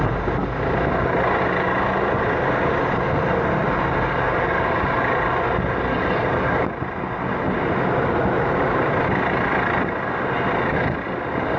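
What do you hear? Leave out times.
Fireworks display heard from afar: a continuous dense crackling rumble that dips briefly a few times.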